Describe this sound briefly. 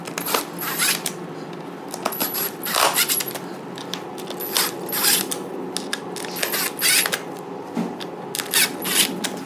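Irregular sharp clicks and short clattering clusters of small metal hardware and a cordless drill-driver at work, as Rafix connector pins are fitted into melamine bed rails.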